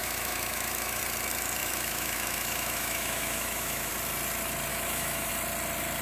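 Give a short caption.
Engine of a Norwood HD36 hydraulic portable bandsaw mill running steadily as the band blade cuts through a large log.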